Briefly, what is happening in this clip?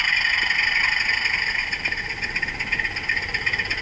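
Model Class 24 diesel locomotive running along the track, its small motor and gears whirring and buzzing, with a fine, fast rattle of wheels on the rails.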